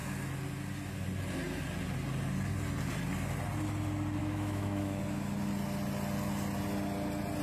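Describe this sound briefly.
Small engine of a ride-on palm-circle weeding machine running steadily while it clears weeds.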